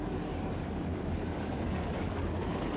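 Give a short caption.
Diesel freight train with an EMD SD40-2 in the lead sounding its air horn for a grade crossing.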